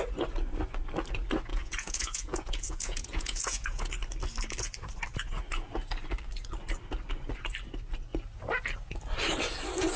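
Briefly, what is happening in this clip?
Close-miked eating of a large cooked shrimp: wet biting and chewing of the tail meat, with a dense run of small clicks and crackles.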